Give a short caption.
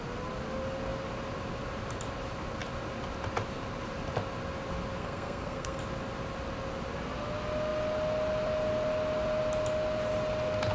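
Twin cooling fans of an ASUS GTX 560 Ti DirectCU II graphics card whirring, heard inside a closed mid-tower case.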